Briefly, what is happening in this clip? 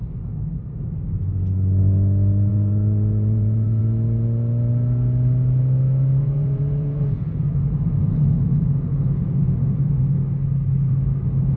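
Hyundai Elantra GT Sport's 1.6-litre turbocharged four-cylinder, breathing through an aFe axle-back exhaust, cruising with a steady drone.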